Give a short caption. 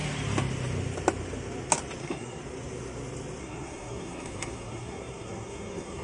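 A few sharp clinks of a spoon and metal pots and a mug knocking together.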